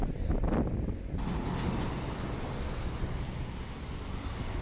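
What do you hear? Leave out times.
Road traffic passing, with wind buffeting the microphone in a steady low rumble.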